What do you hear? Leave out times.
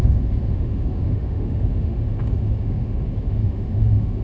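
Cabin ride noise of a Toyota HiAce minibus under way: a steady low rumble from its diesel engine and tyres on the road, with faint rattles and clicks.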